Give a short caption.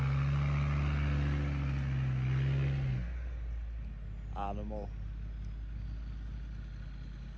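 Land Rover diesel 4x4 engine revving hard under load on a steep off-road hill climb.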